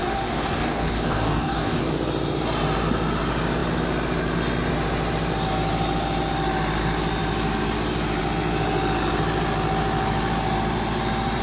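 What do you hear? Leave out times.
Massey Ferguson 385 tractor's four-cylinder diesel engine running steadily under load as it tows a trolley loaded with earth.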